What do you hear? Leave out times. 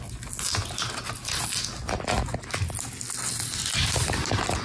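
Scattered clicks, taps and knocks of fingers and plastic pry tools on the plastic and metal parts of a Lenovo IdeaPad Flex 5 laptop as its motherboard is worked free of the chassis, with light crinkling and scratching between them.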